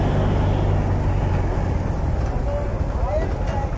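Steady low rumble of a motorcycle ridden slowly through town traffic close behind a truck: engine and road noise with no distinct event standing out.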